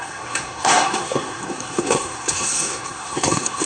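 Cardboard trading-card blaster boxes and foil packs handled by gloved hands on a table: a sharp tap about half a second in, then a few softer knocks and rustles.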